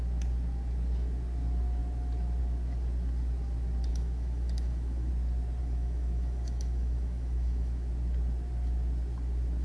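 Steady low rumble of background noise on the microphone, with a few faint clicks of a computer mouse.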